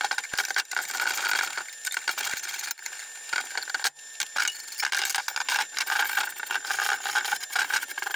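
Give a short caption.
TIG welding on a steel car subframe.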